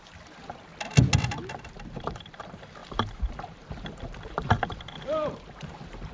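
A few sharp knocks and rattles on the boat as a small caught fish is swung aboard and handled, the loudest cluster about a second in, with a brief voice sound near the end.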